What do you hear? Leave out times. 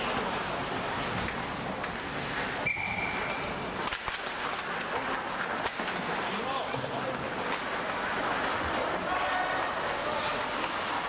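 Ice hockey game in an arena: a steady din of shouting voices over skates scraping the ice, with scattered knocks of sticks and puck.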